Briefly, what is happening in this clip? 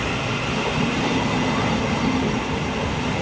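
Thameslink Class 700 electric multiple unit moving alongside the platform: a steady rumble of wheels on rail with high whining tones from the train running close by.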